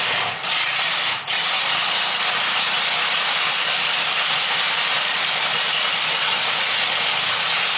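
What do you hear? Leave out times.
Chevrolet Opala's naturally aspirated straight-six engine running loud and harsh.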